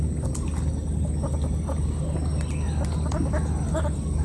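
A few short, pitched animal calls, most of them near the end, over a steady low hum and a thin, high steady whine.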